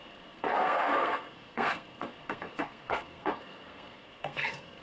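Knife blade scraping chopped green onions off a plastic cutting board into a glass bowl: one scrape lasting under a second, then a run of short light knocks and taps as the board and blade knock the last bits off.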